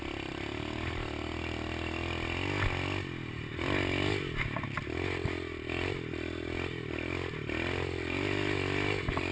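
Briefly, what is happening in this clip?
Kawasaki KLX110 pit bike's small single-cylinder four-stroke engine running under way, its pitch rising and falling as the throttle is worked. Scattered sharp knocks come through as the bike rides over rough ground.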